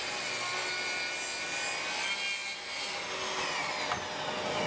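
Bosch GCM 18V-216 cordless sliding miter saw cutting through a clamped wooden board, the spinning blade rasping through the wood. From a little past halfway the blade and brushless motor wind down with a falling whine.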